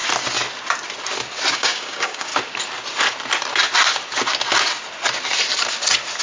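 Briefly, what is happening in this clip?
Cardboard box being opened by hand.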